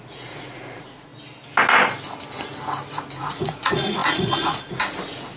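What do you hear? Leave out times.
Mixing desiccated coconut and condensed milk by hand in a glass bowl: irregular knocks and clinks against the glass, with soft rustling of the mixture in between.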